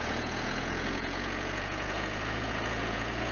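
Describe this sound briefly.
Caterpillar 3054C four-cylinder turbo diesel engine of a Bandit 1090XP wood chipper running steadily.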